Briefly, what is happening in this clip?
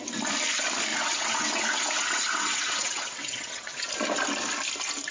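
A 2000s toilet flushing.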